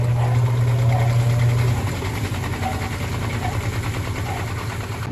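Rovsun portable washing machine's motor spinning the drum on its dry cycle: a steady low hum with a fast even pulsing, which drops in level about one and a half seconds in.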